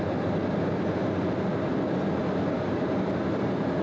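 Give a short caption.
Steady cabin noise inside an Embraer E195 airliner in flight: the even drone of its wing-mounted General Electric CF34-10E turbofan engines mixed with the rush of air past the fuselage, heavy in the low and middle range.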